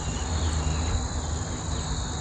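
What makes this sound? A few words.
insects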